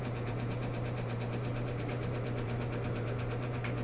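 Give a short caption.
Steady low machine hum, constant in level throughout.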